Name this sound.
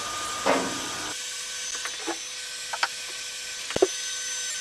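heat gun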